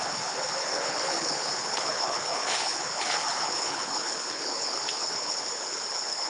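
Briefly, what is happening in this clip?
Steady, high-pitched insect chorus in the forest, with a few faint clicks scattered through it.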